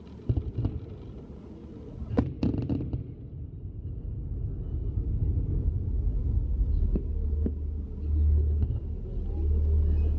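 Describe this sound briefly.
A tram rumbling past close by.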